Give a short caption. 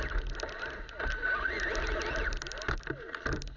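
Electric motor and gearbox whine of an RC scale crawler driving over the forest floor, wavering in pitch as the throttle changes, with stretches of crackling from leaves and twigs under the tyres.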